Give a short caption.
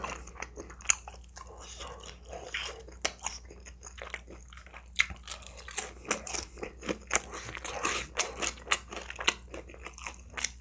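Close-miked chewing of crispy pepper-coated roast chicken and spicy tteokbokki: irregular crunching with many sharp mouth clicks.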